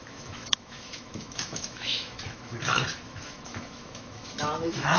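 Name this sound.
dog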